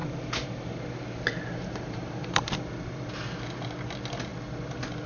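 A few sharp, isolated clicks at a computer, likely mouse or key clicks while an email is scrolled, over a steady low electrical hum.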